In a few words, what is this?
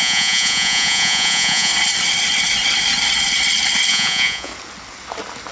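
steam engine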